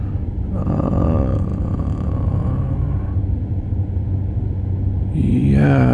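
Steady low rumble of a car driving on a highway, heard from inside the cabin: engine and tyre-on-road noise. A man's voice begins near the end.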